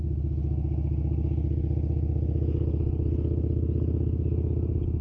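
A motor engine running steadily at constant speed: a low drone with a fast, even pulse.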